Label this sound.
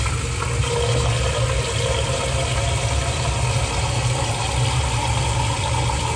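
water tap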